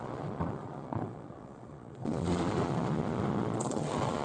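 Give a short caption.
Aerial fireworks shells bursting, recorded from about 100 ft from the launch site.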